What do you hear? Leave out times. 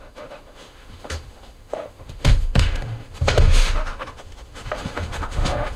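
A dog panting close to the microphone, with irregular snuffles and sharp knocks as it moves about.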